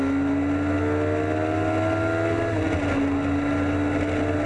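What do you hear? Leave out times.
Suzuki Hayabusa inline-four engine pulling hard under full acceleration.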